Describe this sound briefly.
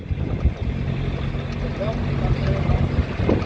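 Marshall and Sons 10 hp portable steam engine running.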